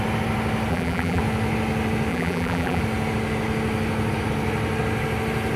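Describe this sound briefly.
Diesel engine of a Cat hydraulic excavator running steadily while it lifts a pipe.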